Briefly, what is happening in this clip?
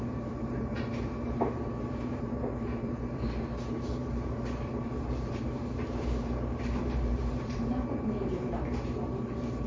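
Steady drone of laundry-room machines running, an even mechanical rumble with a constant electrical hum, broken by a few sharp knocks.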